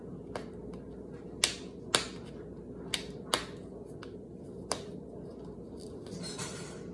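Sharp plastic clicks and snaps, about six spread unevenly over several seconds, as a small ball-shaped plastic toy capsule is twisted and pried at while being hard to open. A steady low hum runs underneath.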